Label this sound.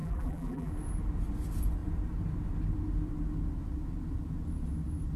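car interior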